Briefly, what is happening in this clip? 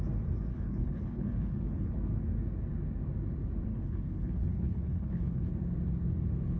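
Engine and road rumble of a moving car heard from inside its cabin, steady throughout, with a few short knocks now and then.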